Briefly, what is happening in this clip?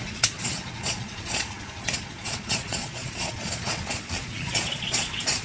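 Irregular light clicks and clacks of cooking at a charcoal grill: shellfish shells knocking in a steel bowl and a stick tapping and scraping a wire grill grate.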